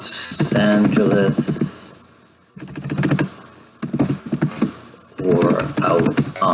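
A man's voice speaking in short phrases through a headset microphone, with a quiet gap in the middle, over a run of light clicks typical of typing on a computer keyboard.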